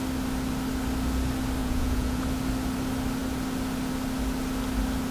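Steady hiss with a constant low hum underneath; no distinct clicks or knocks.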